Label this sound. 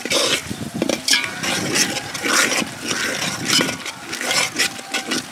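stirring pot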